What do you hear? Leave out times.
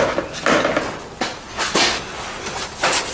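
Resin being poured and hand-mixed in plastic cups: a busy clatter of plastic cups, containers and a stirring stick knocking and clicking, with some pouring and stirring.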